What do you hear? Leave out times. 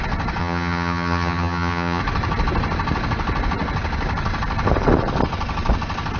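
Engine of a small wooden boat running steadily under way, with a constant engine note heard from on board.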